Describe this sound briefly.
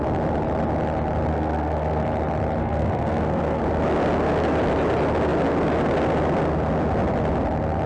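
Paramotor's two-stroke engine and propeller running steadily in flight, loud and close.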